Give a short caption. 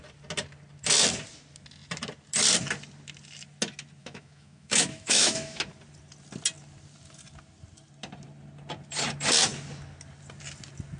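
Sharp clicks and knocks, about a dozen spread irregularly, from parts and tools being handled inside a car door during reassembly. Underneath is a low steady hum.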